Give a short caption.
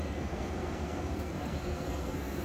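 Steady in-flight airliner cabin noise inside the lavatory.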